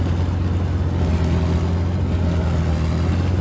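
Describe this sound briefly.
BVP tracked infantry fighting vehicle on the move, heard from on top of the hull: its UTD-20 diesel engine runs with a loud, steady low drone.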